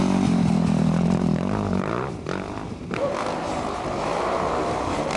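Motocross motorcycle engine running loud and steady, then easing off briefly about halfway before picking up again.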